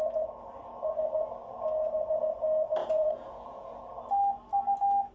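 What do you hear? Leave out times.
Morse code on a shortwave transceiver.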